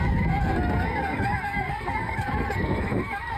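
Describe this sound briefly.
The electric motor and gearbox of a 12-volt Yamaha kids' ride-on ATV whining as it drives over grass.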